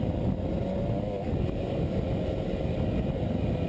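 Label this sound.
dirt bike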